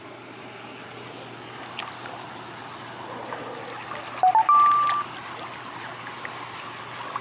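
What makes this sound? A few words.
hot tub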